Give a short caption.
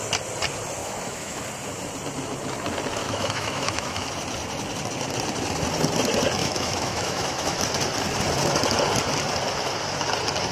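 Gauge 1 model of the BR 18 201 steam locomotive and its train running on layout track.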